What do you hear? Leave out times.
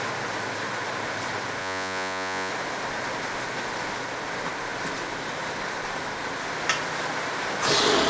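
Steady hiss of rain on the workshop roof.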